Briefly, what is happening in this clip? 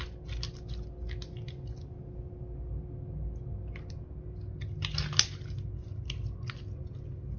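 Slime being kneaded and pressed by hand, giving irregular sticky clicks and wet crackles.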